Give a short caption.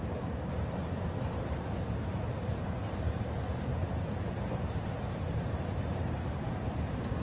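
Steady mechanical drone of running subway-station escalators, growing gradually louder.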